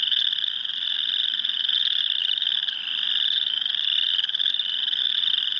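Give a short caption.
A dense spring chorus of many small animals calling together in overlapping trills. It runs steady and shrill, with one high band of calls and a weaker, lower one beneath.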